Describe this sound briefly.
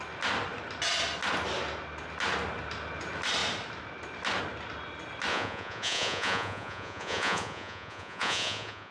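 Automatic wire forming machine running.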